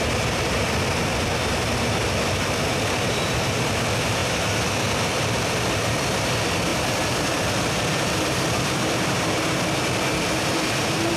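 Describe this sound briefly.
Boeing 737-800's CFM56-7B jet engines running steadily at idle, a loud even rush of noise.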